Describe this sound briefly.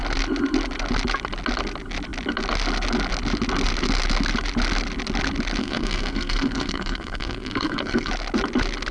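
Steady rustling and pattering with a few sharp clicks and knocks, typical of handling noise from a small camera carried by a person outdoors, over a low steady hum.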